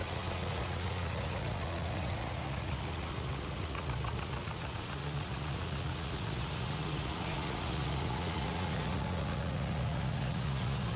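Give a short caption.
Vintage farm tractors driving past one after another, their engines running steadily at a low, even pace.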